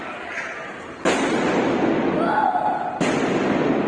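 Diwali firecrackers going off: two sudden loud bursts about two seconds apart, each followed by a long rush of noise.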